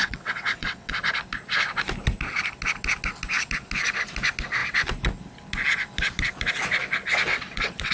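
Pen stylus writing on a tablet screen: a faint, irregular run of quick taps and short scratchy strokes as block letters are written.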